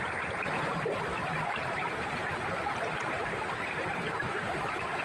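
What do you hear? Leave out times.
Small waterfall splashing into a rocky pool and a shallow mountain stream running over rocks: a steady rush of water with many small splashes and babbling.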